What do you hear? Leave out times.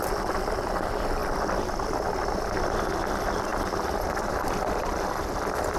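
Fat tyres of a Super73 e-bike rolling over a rough dirt track: a steady crackling rumble of grit and small stones.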